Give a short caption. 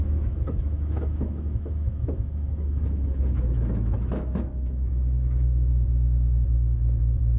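A 1966 Chevrolet pickup truck's engine and road noise as the truck drives, heard from its open bed as a loud, steady low hum.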